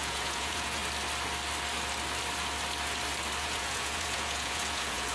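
Heavy rain pouring down, an even, steady hiss. A faint steady tone sounds beneath it and stops near the end.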